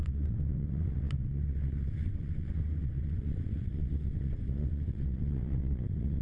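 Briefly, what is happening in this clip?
Wind buffeting the camera microphone over the rush of water past the hull of a Class 40 racing sailboat under sail.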